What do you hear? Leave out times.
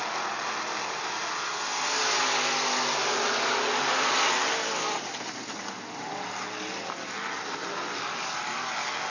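A pack of dirt-track modified race cars running under power, several engines heard at once.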